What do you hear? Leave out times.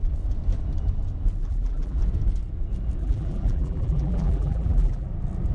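Road noise inside a moving taxi's cabin: a steady low rumble of engine and tyres, with many small clicks and rattles.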